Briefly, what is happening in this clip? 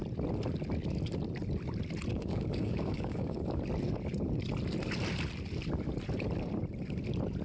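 Strong wind blowing across the microphone, a loud steady rumble.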